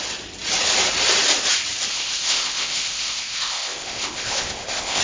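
Thin disposable plastic gloves crinkling and rustling as they are pulled onto the hands, starting about half a second in.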